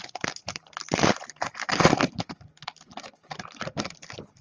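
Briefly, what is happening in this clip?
Foil trading-card pack wrapper crinkled and torn open by hand.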